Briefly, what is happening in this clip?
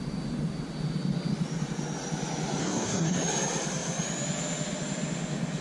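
Twin 64 mm electric ducted fans of a Freewing F-14 Tomcat model jet whining as it flies past.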